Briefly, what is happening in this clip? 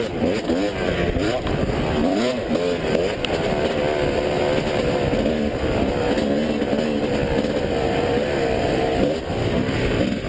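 2005 Yamaha YZ250's two-stroke single-cylinder engine under riding load, its pitch rising and falling over and over as the throttle is opened and closed.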